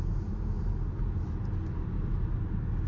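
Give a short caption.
A 2020 Skoda Superb's 2.0 diesel engine and steady road rumble while driving.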